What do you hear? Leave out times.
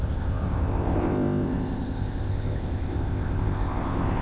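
Riding a Honda CTX700N motorcycle on the road: a steady low wind rumble and engine hum, with other vehicles swelling past several times.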